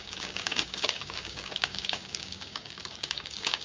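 Irregular crackling of onion, garlic and ginger frying in oil in a wok while curry powder is tipped onto them from a plastic sachet.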